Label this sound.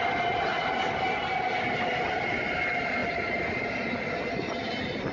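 freight train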